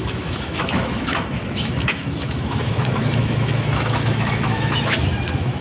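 Steady street noise with a low vehicle engine hum that comes up about halfway through, and a few scattered light taps.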